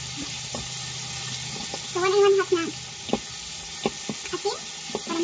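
A fork stirring and scraping through a chicken mixture in a plastic mixing bowl, with a grainy hiss and a few light clicks of the fork against the bowl. A short, high-pitched vocal sound comes about two seconds in and again briefly near the end.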